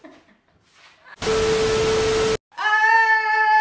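A loud burst of hiss lasting about a second, then, after a brief break, a long steady high-pitched note held without wavering.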